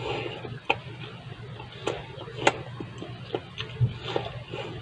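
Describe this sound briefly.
Chewing with the mouth closed: soft, irregular mouth clicks and smacks over a low steady hum.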